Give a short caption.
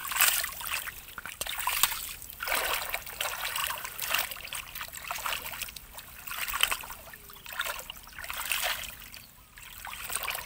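Hands sweeping and splashing through shallow muddy water, groping in the mud for fish: irregular sloshes and swishes.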